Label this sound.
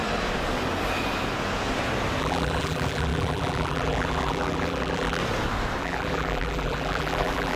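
road traffic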